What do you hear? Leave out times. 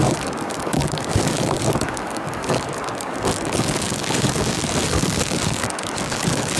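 Gusting wind buffeting the microphone, with a steady crackle of small clicks and pops.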